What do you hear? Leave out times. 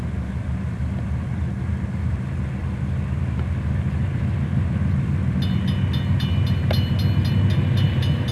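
Diesel freight locomotives hauling a double-stack container train approach, their engines running with a steady low rumble that grows louder.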